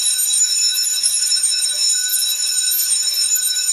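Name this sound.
bell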